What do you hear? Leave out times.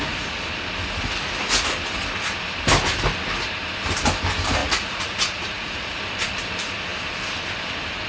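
Cardboard card boxes and packs being handled and shifted.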